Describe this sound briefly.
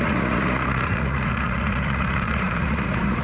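Small engine of an off-road go-kart running loudly and steadily, its pitch gliding up and down a few times as the kart speeds up and slows.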